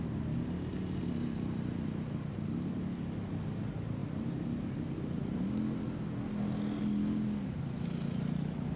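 A car engine revving up and down several times, loudest about five to seven seconds in, as a car tries to pull away on wet, rutted grass.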